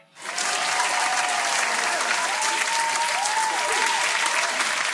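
Crowd clapping and cheering, starting abruptly about half a second in and holding steady.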